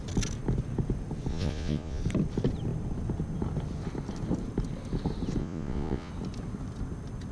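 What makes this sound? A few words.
boat hull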